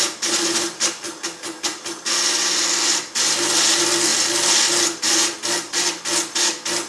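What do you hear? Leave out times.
Calcomp 565 drum plotter drawing, its stepper motors moving pen and drum in rapid runs of steps that make a dense, buzzing chatter.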